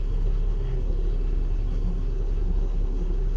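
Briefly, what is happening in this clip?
Articulated city bus idling while it stands at a stop, heard from inside the passenger cabin as a steady low drone.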